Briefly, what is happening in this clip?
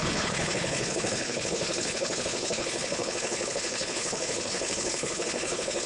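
Small electric motor running steadily, spinning a brush wheel with a hum.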